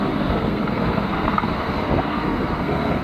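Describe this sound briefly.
Airbus H130 helicopter running, its turbine and rotor heard as a steady, even noise from some way off.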